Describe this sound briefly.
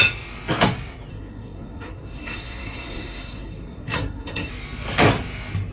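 Scattered wooden knocks and thumps as a large log is rolled and shifted by hand on a bandsaw sawmill's carriage, about half a dozen in all at uneven intervals.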